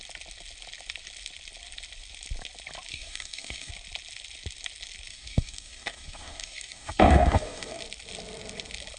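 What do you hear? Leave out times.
Underwater reef ambience heard through a camera's waterproof housing: a steady hiss with scattered crackling clicks from snapping shrimp.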